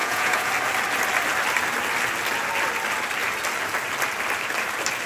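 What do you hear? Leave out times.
Large audience applauding.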